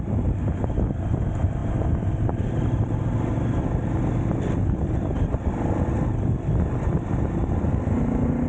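Motorcycle engine running steadily at riding speed, heard from the rider's own bike, with wind rumbling on the microphone. A clearer engine tone comes up near the end.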